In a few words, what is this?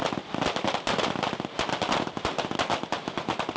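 pistol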